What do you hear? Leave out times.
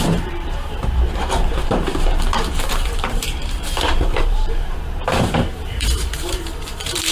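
Hands opening a trading-card box and its packs: cardboard and plastic wrapping crinkling and tearing, with light taps and knocks as the cards are handled.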